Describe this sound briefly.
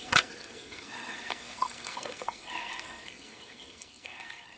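Shallow river water sloshing and splashing around a wading angler's hands as a large wels catfish is released.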